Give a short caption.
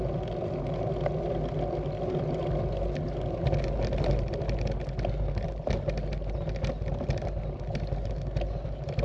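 Road bike in motion: steady wind and road rumble on the microphone, with scattered small clicks and rattles.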